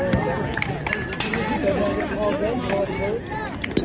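Spectators' voices chattering at a youth baseball game, then near the end one sharp crack of a metal youth bat hitting the ball.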